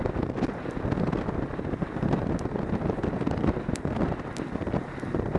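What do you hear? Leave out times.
Wind buffeting the microphone of a camera on a moving snowmobile, a dense fluttering rush with the snowmobile's running noise mixed underneath and a few faint sharp ticks.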